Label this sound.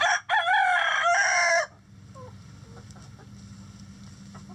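rooster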